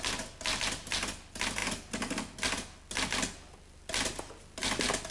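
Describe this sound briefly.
Manual typewriter being typed on: quick runs of sharp key strikes with short pauses between the runs.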